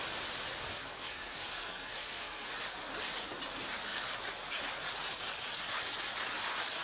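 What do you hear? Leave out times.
Fire hose nozzle spraying a jet of water onto burning debris.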